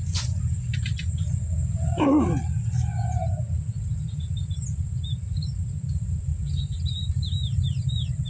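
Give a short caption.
Outdoor ambience.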